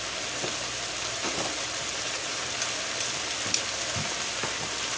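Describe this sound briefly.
Chicken pieces with onions, peppers and tomatoes sizzling steadily in a pan, with an occasional small click or pop.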